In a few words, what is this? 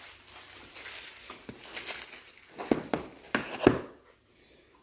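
plastic wrap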